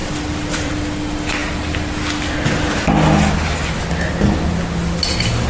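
Handling noise: a single sharp knock about halfway through with a brief ringing after it, and a few small clicks over a faint steady hum.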